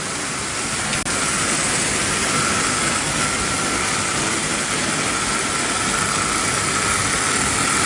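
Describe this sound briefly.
Several Märklin H0 model trains running at once on pressed-steel M-track: a steady rolling rattle of metal wheels on the track together with the whir of their AC motors.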